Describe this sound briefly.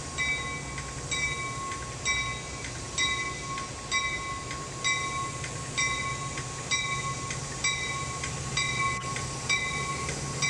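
Metra bi-level commuter train running in past the platform, cab car first.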